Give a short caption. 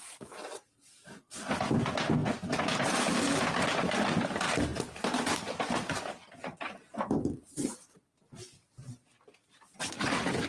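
Cardboard shipping box being wrestled with.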